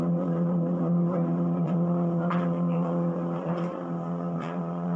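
Stainless-steel deep fryer running with a steady low mechanical hum, with a few faint clicks from the hot tank.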